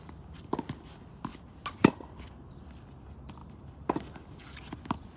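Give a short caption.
Tennis balls being hit back and forth in a rally.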